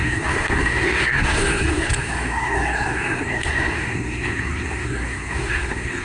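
A rooster crowing once, faint, in a long drawn-out call that falls slightly at the end. A few sharp clicks can be heard alongside it.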